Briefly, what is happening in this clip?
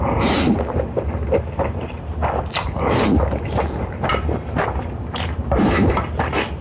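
Close-miked slurping of spicy Buldak instant noodles, with wet sucks in irregular quick runs and chewing between them.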